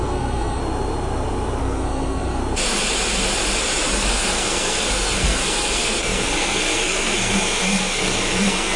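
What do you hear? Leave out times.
Elegoo OrangeStorm Giga large-format FDM 3D printer running.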